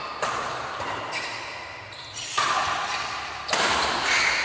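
Badminton rackets striking the shuttlecock in a fast doubles rally: sharp hits about a second apart, the loudest about half a second in and twice in the second half, each echoing in a large hall.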